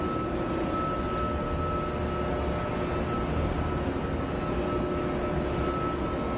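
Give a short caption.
Hydraulic power unit of a Horn HMT2 CNC tube bender running: an electric motor driving the hydraulic pump with a steady hum and hiss.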